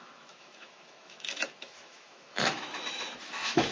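Small handling sounds on a hobby workbench: light clicks about one and a half seconds in, then a sharp knock as a metal hobby tool is set down on the cutting mat, followed by rustling and another click near the end.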